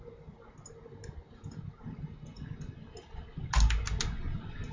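Computer mouse and keyboard clicks at a desk: faint scattered ticks, then a cluster of louder clicks with a dull thud about three and a half seconds in.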